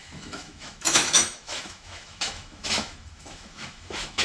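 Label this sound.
metal clanks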